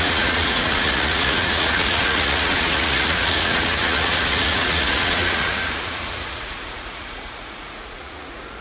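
Tokaido Shinkansen train passing through the station at high speed: a loud, steady rush of wheel and air noise that drops away about five and a half seconds in, leaving a fainter rumble.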